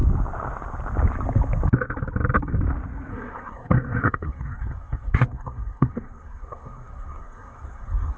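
Water movement heard underwater through a waterproof camera housing: a muffled, uneven low rumble with scattered clicks and knocks, one sharper click about halfway through.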